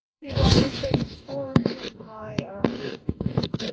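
A boy's voice close to the microphone, broken up by a string of sharp clicks and knocks from his hand handling the phone right at the microphone.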